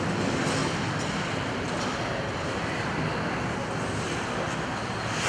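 Steady background noise of an ice rink during the skaters' warm-up, with a short, louder hiss near the end from a skate blade scraping the ice.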